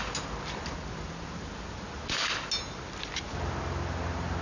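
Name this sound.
air pistol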